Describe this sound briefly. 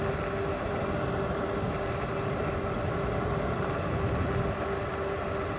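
Steady wind and road noise from riding a Super73 electric bike converted to 72 volts, with a faint steady whine held throughout.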